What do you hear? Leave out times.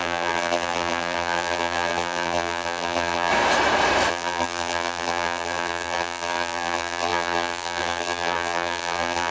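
Freight train of open gondola wagons rolling past, the wheels clicking over rail joints with a thin steady squeal above the rumble.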